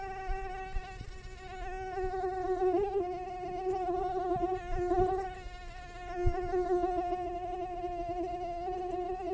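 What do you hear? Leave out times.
Mosquito wingbeat whine: a steady, high buzzing drone whose pitch wavers slightly.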